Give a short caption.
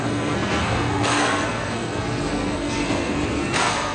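Hot-forging plant machinery running.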